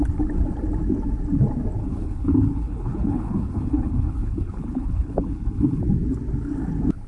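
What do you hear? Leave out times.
Muffled water sound picked up by a camera held underwater: a dense low rumble of water moving over the camera.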